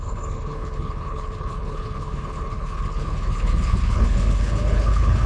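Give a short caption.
TasRail TR-class diesel locomotive moving slowly.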